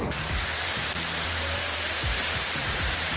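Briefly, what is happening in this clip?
A few clicks and rustles.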